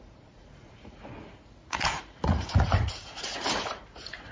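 A hardcover picture book being handled and lowered: a sharp click about two seconds in, then a few soft knocks and faint rustling.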